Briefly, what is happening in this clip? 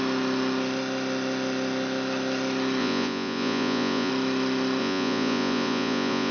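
Drilling rig's engine and hydraulic drive running at a steady pitch.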